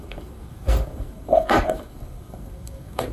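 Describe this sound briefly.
Plastic piping bag crinkling as it is filled with whipped cream, in two longer rustling stretches with scattered light clicks between.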